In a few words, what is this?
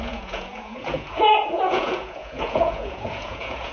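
children's voices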